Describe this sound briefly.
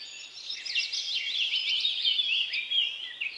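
Several songbirds singing at once: a dense, unbroken chorus of chirps, warbles and quick trills.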